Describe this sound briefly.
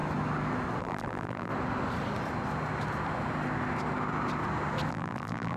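Steady low hum and background noise with faint scattered clicks.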